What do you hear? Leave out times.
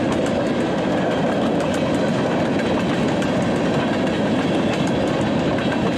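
Freight train of covered hopper cars rolling steadily past, a continuous rumble of steel wheels on rail with clickety-clack over the rail joints.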